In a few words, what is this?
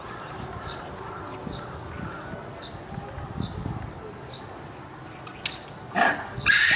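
macaque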